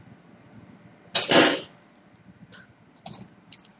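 A short swishing rustle about one and a half seconds in, then a few light, sharp clicks in the second half.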